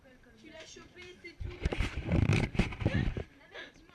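Group chatter at a table, broken midway by about two seconds of loud, low rumbling noise: handling noise from the camera being moved.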